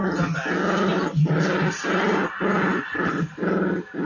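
Dogs growling in play while tugging on a rope toy: a long run of rough growls broken by brief pauses.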